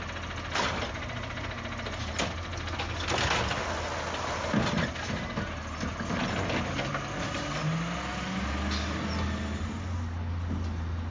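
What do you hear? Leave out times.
Peterbilt 320 automated side-loader garbage truck running, its arm lifting and dumping trash carts into the hopper with a series of loud bangs and clatters.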